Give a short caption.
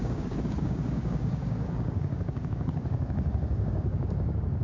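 A loud, rumbling roar with a fast, even flutter, like a helicopter passing low overhead.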